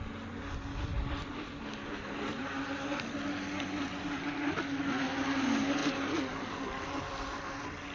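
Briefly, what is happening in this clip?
Radio-controlled model boat's motor running out on the water, its tone bending up and down in pitch as it throttles and turns.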